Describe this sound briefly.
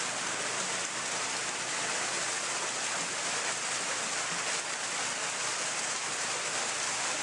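Water rushing steadily out of a fish-hauling truck's tank and down a chute, carrying a load of stocked rainbow trout, as an even splashing rush. A faint low hum runs underneath.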